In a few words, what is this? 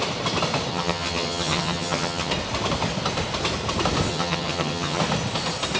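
freight train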